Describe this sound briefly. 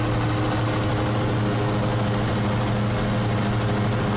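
Cessna 172's piston engine and propeller running steadily in level cruise, heard inside the cabin.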